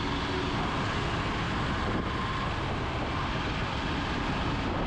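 Steady, dense road traffic noise: many vehicle engines and tyres at once, with a constant low rumble.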